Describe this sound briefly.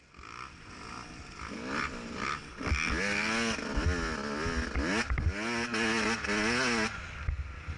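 Yamaha YZ125 125cc two-stroke dirt bike engine heard from on board, revving up and falling back over and over as it rides rough trail, with knocks and clatter from the bumps.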